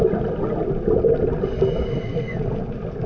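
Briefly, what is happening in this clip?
Scuba regulator breathing underwater: a short hissing inhale.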